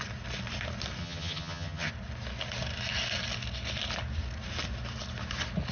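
Foldable fabric disc flyer being twisted and folded by hand: irregular rustling and crinkling with scattered light clicks.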